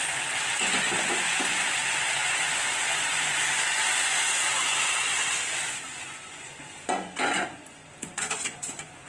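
Chicken in a dark soy-and-vinegar sauce sizzling in a hot aluminium wok, the hiss swelling as chicken stock is poured in and then dying away about five and a half seconds in as the liquid covers the pan. A few sharp clanks of metal pots follow.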